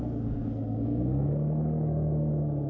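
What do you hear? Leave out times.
Aston Martin DBS V12 exhaust running at a steady raised engine speed. It comes in abruptly.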